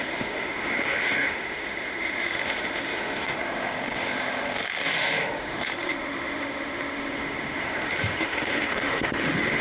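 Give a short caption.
LandXcape LX790 robotic lawn mower giving four short, loud beeps.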